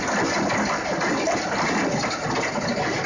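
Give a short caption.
Large hailstones, with rain, hitting the office's glass windows at high speed.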